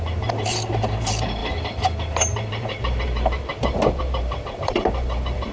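Scattered metallic clicks and knocks of hand tools and parts being handled at the engine's belt tensioner and pulleys, two sharp knocks close together about four and a half seconds in, over a low uneven rumble.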